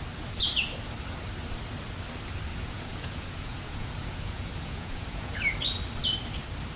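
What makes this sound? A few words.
songbird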